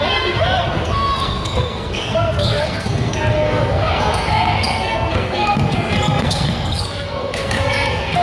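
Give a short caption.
Basketball being dribbled and bouncing on a hardwood gym floor during a game, amid many overlapping voices of players and spectators calling out, echoing in the gym.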